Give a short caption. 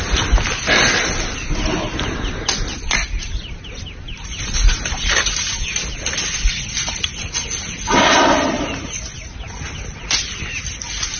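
African bull elephant reaching up on its hind legs to strip a tree: leafy branches rustling and tearing in uneven surges as the trunk pulls at them, with a few sharp twig snaps.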